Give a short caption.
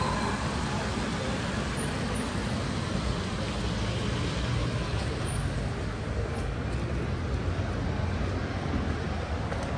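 Steady city traffic noise: the low rumble of passing road vehicles.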